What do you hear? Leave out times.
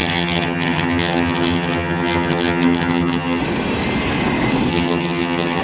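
Freight cars (tank cars and gondolas) rolling past close by: a loud, steady rumble of steel wheels on rail with faint high-pitched wheel squeal.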